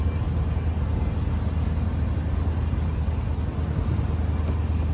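Motorboat engine running steadily under way, a constant low drone, with wind and water rushing past.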